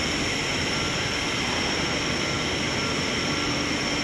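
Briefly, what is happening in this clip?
Steady machinery noise of a large PVC pipe extrusion line running: pumps and motors making an even rushing din with a steady high-pitched whine on top.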